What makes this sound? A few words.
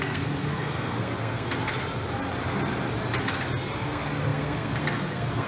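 rowing machine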